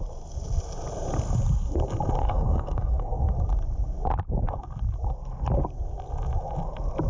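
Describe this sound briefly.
Muffled underwater water noise picked up by a submerged camera: a steady low rumble and sloshing, with scattered sharp clicks and knocks.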